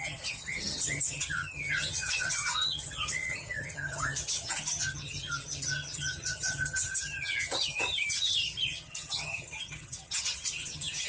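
Juvenile caged songbirds calling with short chirps and squawks. About halfway through comes a quick run of repeated even notes. Wing flutters and sharp clicks against the cage come in between, over a steady low hum.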